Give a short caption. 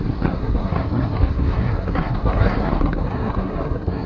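Motorcycle riding on a wet road.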